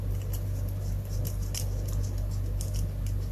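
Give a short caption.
A small screwdriver turns a long screw to fit a mass damper at the rear of a Mini 4WD car. It makes faint, irregular clicks and scratches over a steady low hum.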